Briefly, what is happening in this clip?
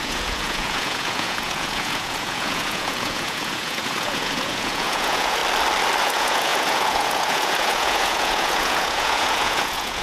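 Water from a garden hose spraying out and falling on cabbage leaves.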